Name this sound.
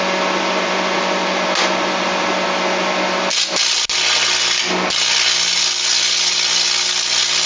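arc welder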